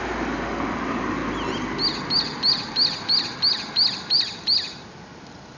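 Brown-eared bulbul calling: a quick run of nine sharp, high notes, about three a second, starting about two seconds in.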